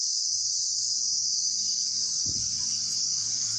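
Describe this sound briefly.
Insects chirring in one steady, continuous high drone.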